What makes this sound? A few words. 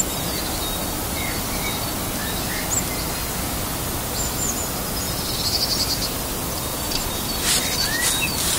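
birds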